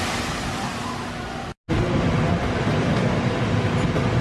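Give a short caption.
Shoot-the-chute boat splashing down into its pool.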